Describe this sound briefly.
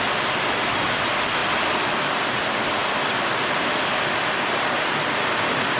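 Heavy thunderstorm rain falling in a steady hiss.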